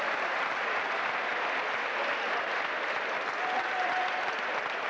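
Crowd in a sports hall applauding and cheering, a steady dense wash of clapping and voices.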